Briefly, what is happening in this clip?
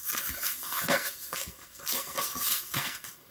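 Pages of a Little Golden Book picture book being turned and the book handled: a run of soft, irregular paper rustles and small clicks.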